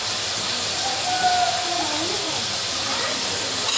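A steady hiss with a faint, distant voice in the background, and a short click near the end.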